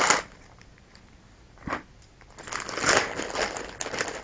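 Thin plastic bag crinkling as it is handled and pulled at to get it open: a short burst at the start, a single tick near two seconds, then irregular crinkling through the second half.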